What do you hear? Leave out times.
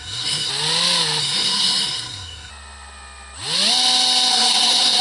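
Two quadcopter motors spinning propellers on a homemade RC airboat: a steady high whine at full throttle.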